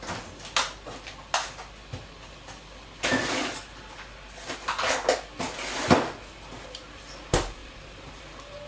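Tellinas (wedge clams) cooking in a lidded frying pan: irregular short bursts of sizzling and sharp clicks and pops as the heat opens the shells.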